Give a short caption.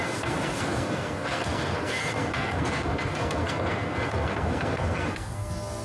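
Machining noise of a drill boring into a steel barrel blank.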